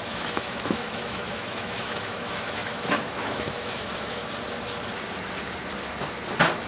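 Steady background noise of work in a rice cake shop, broken by a few sharp knocks. Near the end a motor-driven machine starts abruptly and runs loud and steady with a humming tone.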